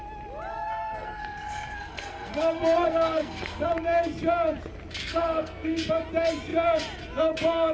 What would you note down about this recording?
Demonstration against Detention Centrum. Recorded w/ Parabolic Dish Dodotronic.